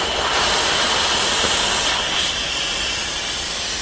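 Steady hiss of compressed air from an air-compressor line, blowing up a fishing buoy.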